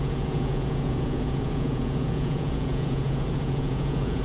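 Robinson R44 helicopter in steady cruise flight, heard from inside the cockpit: an even drone of engine and rotors with a strong low hum that holds steady.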